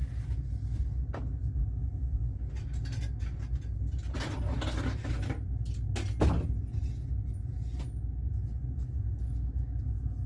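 Backdrop stand and backdrops being handled: scattered knocks and clatter, a rustling, scraping stretch around the middle and a sharper knock about two-thirds through, over a steady low hum.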